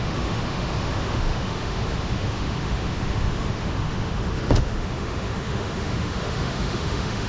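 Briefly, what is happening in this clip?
2020 Kia Telluride's 3.8-litre V6 running, a steady low rumble heard from inside the cabin.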